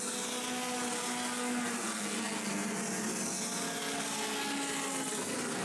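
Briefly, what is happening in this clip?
A pack of four-cylinder dirt-track stock cars racing, several engines running hard at once. Their pitches slide apart and together as the cars go by.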